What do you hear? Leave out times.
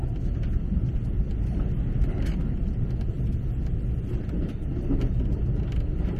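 Inside a JR local electric train on the move: a steady low rumble of wheels on rails, with scattered short clicks.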